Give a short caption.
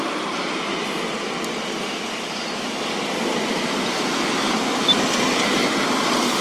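Steady outdoor background noise that swells and fades gently.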